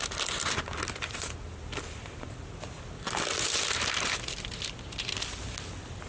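Thin Bible pages rustling as they are leafed through, in short crinkly bursts, with a longer rustle about three seconds in and a couple of light ticks near the end.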